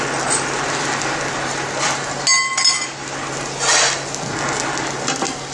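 Dosa batter cooking on a hot black tawa over a gas burner, a steady hiss under a low hum. A metal utensil gives a ringing clink about two and a half seconds in.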